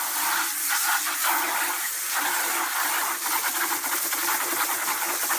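Garden hose pistol-grip spray nozzle jetting water into a plastic bucket to rinse it out: a steady rushing spray and splash against the plastic that cuts off suddenly at the end as the trigger is released.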